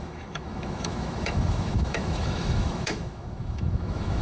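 A 9/16 combination wrench clicking against the friction-wheel bolt and steel drive frame of an Ariens ST824 snowblower as it is fitted on: several sharp metal ticks, the loudest about three seconds in, over a low rumble.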